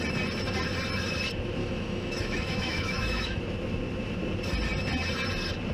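Table saw running and ripping thin basswood strips: three cuts of about a second each, with the saw spinning freely in between.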